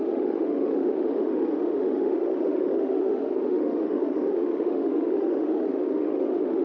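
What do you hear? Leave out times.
A gentle fan's steady rush of air, even and unchanging throughout, deep rather than hissy.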